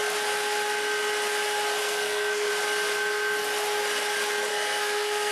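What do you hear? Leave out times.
Russell Hobbs cordless stick vacuum cleaner running at full speed with a steady high-pitched motor whine while sucking dust off a tiled floor.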